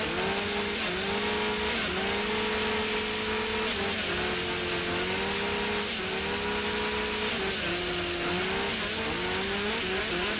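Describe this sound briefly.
Several two-stroke engines running at once: chainsaws, a backpack leaf blower and a string trimmer.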